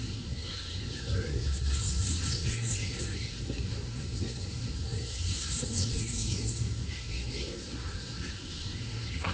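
Small birds chirping in vegetation: many short, high, falling chirps from several birds over a low, steady background rumble. One sharper falling call comes near the end.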